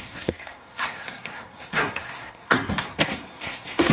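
Irregular knocks, scrapes and rustling of a person moving about in a cramped space inside a boat's hull, with the handheld camera being jostled. The loudest knocks come about 2 s and 4 s in.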